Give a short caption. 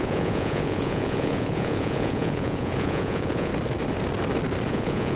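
Steady wind rush and engine noise from a motorcycle riding uphill at speed, heard from an onboard camera.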